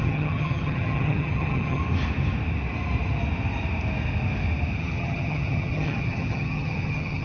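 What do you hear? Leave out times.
A JR East E235 series 1000 subseries electric train pulls into the platform.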